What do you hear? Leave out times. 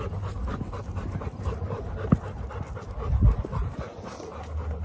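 Several dogs panting quickly and repeatedly as they walk on leashes.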